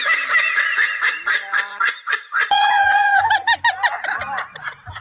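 A group of people shrieking, shouting and laughing together, with one long, loud, high-pitched shriek about three seconds in.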